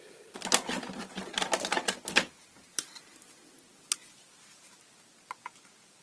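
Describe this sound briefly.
Small hard-plastic clicks and scrapes from handling the impulse sealer's timer control module while working at its push-fit knob.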